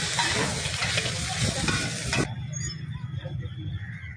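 Food frying on a flat griddle, sizzling loudly while a metal spatula scrapes and knocks against the pan. The sizzle cuts off suddenly about two and a half seconds in, leaving a much quieter background.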